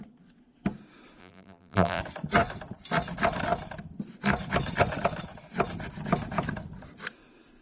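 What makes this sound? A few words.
hand tool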